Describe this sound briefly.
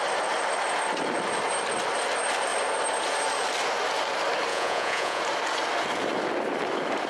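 A train on the rails: a steady rush of wheel and track noise.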